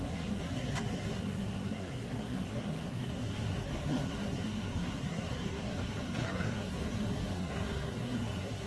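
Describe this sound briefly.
Steady low drone of heavy diesel machinery running: the Nippon Sharyo DH608-120M crawler pile-driving rig working alongside an excavator, with a couple of faint knocks and no regular hammer blows.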